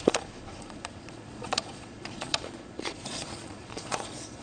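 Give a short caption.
Camera handling noise: scattered, irregular light clicks, taps and rubbing as the camera is moved about, with no steady machine sound.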